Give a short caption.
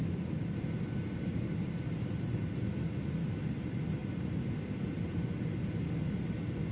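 Steady cabin drone of a Boeing 737 airliner in descent, heard from a window seat: engine and airflow noise, deep and even, with faint steady whines above it.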